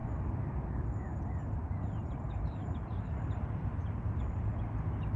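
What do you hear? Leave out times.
Outdoor ambience: scattered short bird chirps over a steady low rumble.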